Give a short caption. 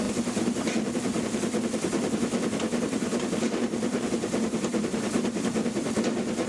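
Narrow-gauge steam locomotive No. 101 of the Selfkantbahn running under steam: rapid, even exhaust beats over the clatter of the train, with a steady low hum underneath.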